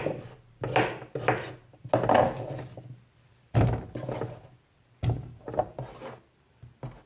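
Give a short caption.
Kitchen knife cutting zucchini into chunks on a cutting board.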